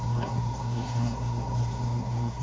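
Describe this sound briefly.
A lime being squeezed by hand into a bowl of salsa.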